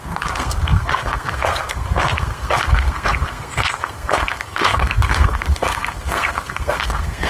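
Footsteps on dry leaf litter and twigs along a forest path, at a steady walking pace.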